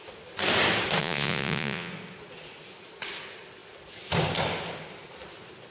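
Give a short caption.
Bodies slamming onto tatami mats in aikido breakfalls as partners are thrown.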